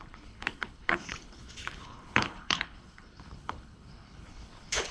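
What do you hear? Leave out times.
Irregular light knocks and clicks, a few sharper than the rest, as a ring crab net and its line are handled and lowered into the water.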